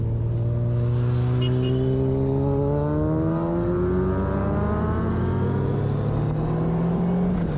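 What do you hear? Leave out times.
A vehicle engine accelerating.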